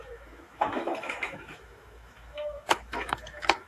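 Rustling, then a quick run of sharp plastic clicks and knocks in the second half, as a hand handles RCA audio cables and plugs at the back of a home theater receiver.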